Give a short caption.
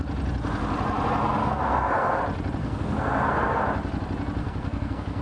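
A car doing a burnout: tyres spinning and squealing in three long stretches over a steady engine drone.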